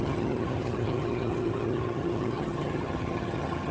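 Nankai 2000 series electric train running along the line, heard from inside the driver's cab: a steady rumble of wheels on rail, with a faint steady whine that fades out about three seconds in.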